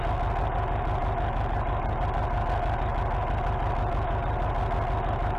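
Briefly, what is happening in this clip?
An International tractor's gas-start diesel engine running steadily on its gasoline starting system. It is misfiring, which the owner puts down to a bad spark plug.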